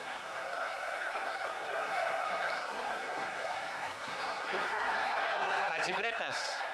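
A basketball dribbled on a hardwood arena floor over the noise of the crowd, which slowly grows louder; a man's voice breaks in briefly near the end.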